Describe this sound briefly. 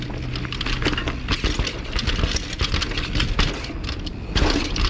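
Downhill mountain bike ridden fast over a rough dirt singletrack, heard from a bike-mounted camera: continuous rattling and clattering of the bike with tyre rumble and frequent sharp knocks over bumps.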